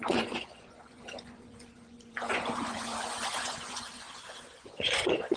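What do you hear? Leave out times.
Canal water splashing and pouring around a boat-mounted hydraulic excavator's grab as it dredges the canal bed.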